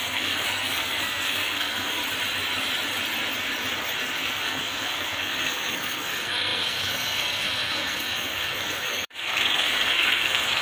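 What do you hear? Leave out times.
Steady mechanical din of cord-making machines running, with spinning bobbins on a yarn twisting frame.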